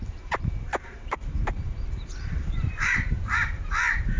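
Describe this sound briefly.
Indian ringneck parrot giving short, harsh calls, about a dozen spread out over the stretch.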